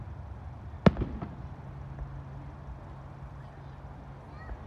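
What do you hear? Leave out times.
Aerial fireworks shells bursting overhead.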